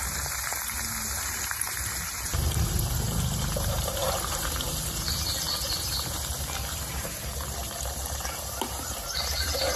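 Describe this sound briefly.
Hot oil sizzling and bubbling steadily as marinated fish pieces deep-fry in a pan, with a few sharp clicks.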